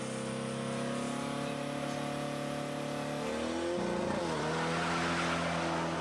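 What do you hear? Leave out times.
Diesel pro street 4x4 drag truck's engine running at high revs, its pitch climbing slowly.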